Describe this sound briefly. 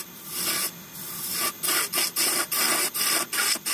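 Gouge cutting into a spinning branch on a wood lathe, shavings peeling off with a scraping hiss.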